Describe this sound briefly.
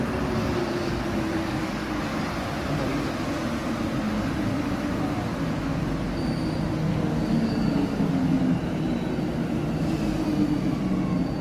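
Santiago Metro trains in a station: steady rumble of steel wheels on rail, with a whine that falls slowly in pitch as a train slows.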